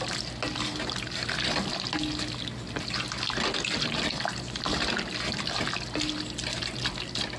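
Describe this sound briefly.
Wooden spoon stirring thick, creamy pasta in an enamelled Dutch oven: wet, sticky squelching with scattered light clicks of the spoon against the pot, as shredded Swiss cheese and milk are mixed through to melt.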